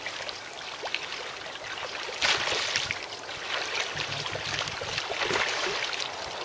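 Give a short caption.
Hooked pike thrashing and splashing at the water's surface in several separate bursts, over steady lapping of water.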